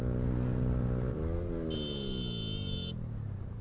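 Yamaha R15M's single-cylinder engine through a loud Akrapovic aftermarket exhaust, heard from the saddle at highway speed: the note holds steady, swells briefly about one and a half seconds in, then falls away as the throttle eases. A high, steady tone sounds for about a second in the middle.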